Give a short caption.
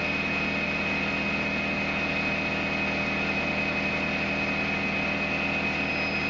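Electric air compressor running steadily off a 2000-watt battery inverter, with a Honda EX1000 generator running alongside. A thin, steady high whine sits over the low hum, and nothing changes through the run.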